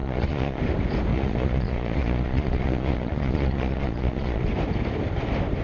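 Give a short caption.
Steady wind rush buffeting the microphone of a camera mounted on the outside of a moving car's hood, over the car's road noise.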